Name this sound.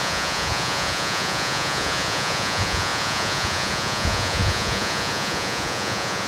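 room noise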